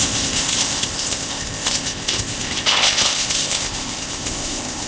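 Small electric K&M rock crusher running with a steady motor hum while chunks of ore rattle and crack through it and the crushed rock clatters down into a pan. The clatter comes in louder bursts near the start and again about three seconds in.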